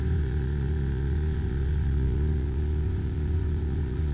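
Noisy outboard motor on a heavily laden inflatable boat running at a steady, even pitch while under way.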